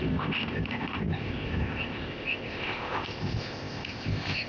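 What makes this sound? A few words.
duckling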